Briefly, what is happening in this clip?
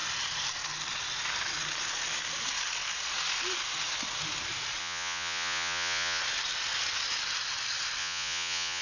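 Electric model train running around its track: a steady whirring hiss with a low hum underneath.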